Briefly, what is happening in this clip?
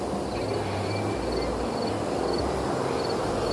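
Steady outdoor background noise, a low rushing hum, with faint high-pitched insect chirping pulsing on and off.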